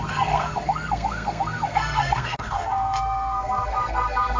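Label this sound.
siren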